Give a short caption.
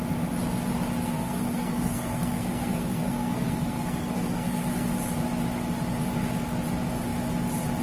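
Aquarium filter and pump equipment running with a steady electric hum.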